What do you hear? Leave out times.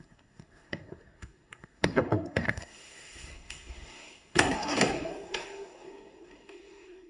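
Electric fan parts being handled: the plastic blade and chrome-plated wire guards knock and click irregularly.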